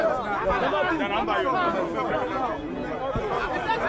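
Chatter of a dense crowd: many voices talking over one another at once.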